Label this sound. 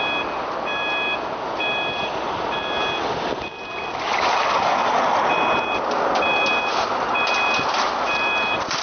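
level crossing alarm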